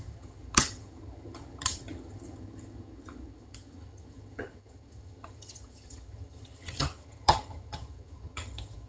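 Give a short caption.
Irregular sharp plastic clicks and taps as a replacement touchscreen glass is handled and fitted into a phone's plastic front frame.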